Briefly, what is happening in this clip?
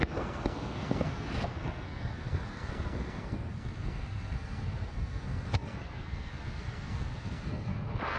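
Airflow buffeting a camera microphone during paraglider flight.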